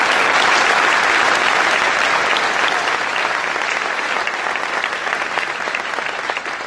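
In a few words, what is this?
applause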